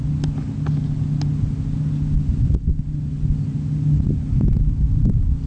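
New Holland CX8070 combine harvester running while cutting barley: a steady low drone with a held hum. A few sharp clicks sound over it.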